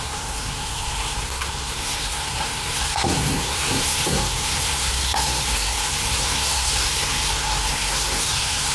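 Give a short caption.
Shrimp, squid and mussels sizzling in a frying pan with garlic and chili, a steady hiss. It is broken by a few sharp knocks and clicks as the pan is stirred with a wooden spatula.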